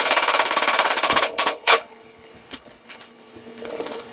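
Small hammer tapping the thin steel blade of an antique carpenter's square laid on an anvil, to flatten it. A fast, rattling run of taps for about the first second and a half, then two harder single blows, then a few lighter separate knocks.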